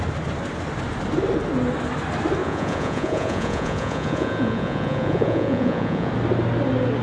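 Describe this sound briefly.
Pigeons cooing, a series of low, repeated coos.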